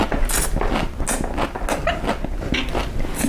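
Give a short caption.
Close-miked crunchy chewing and biting of raw vegetables and fresh greens in a singju salad, many sharp, irregular crunches.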